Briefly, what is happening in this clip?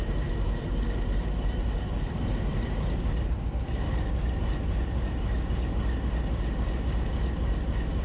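Diesel-electric freight locomotive running under load while hauling a coal train, heard close up from its own side.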